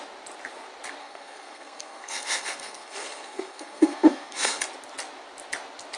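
Small dog licking a man's lips and face: quiet wet licking and smacking clicks, with a burst of louder smacks a little after three and a half seconds in.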